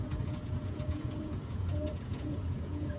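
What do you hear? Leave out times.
Cabin noise of a rubber-tyred Mitsubishi Crystal Mover light-rail car running along its guideway: a steady low rumble with a humming motor whine on two steady tones, and scattered faint clicks.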